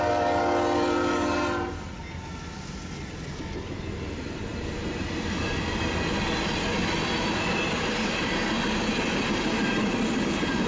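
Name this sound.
freight train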